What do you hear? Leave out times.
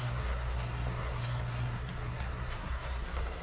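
Semi-truck diesel engine running low and steady, heard from inside the cab.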